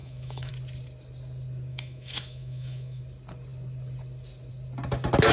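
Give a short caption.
Blind-bag toy packaging handled close up: plastic capsules clicking open, and paper and plastic wrappers crinkling and tearing.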